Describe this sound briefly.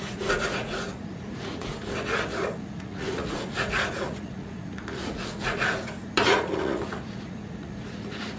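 Knife sawing through a crusty loaf of bread on a wooden cutting board.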